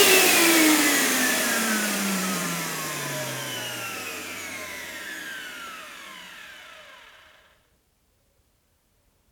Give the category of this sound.
Sound effects > Objects / House appliances